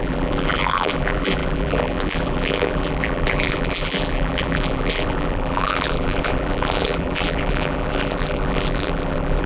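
Close-up eating of king crab legs: the shells crack and snap in a dozen or so sharp, irregular cracks, the loudest about three and a half seconds in, with chewing and mouth sounds between.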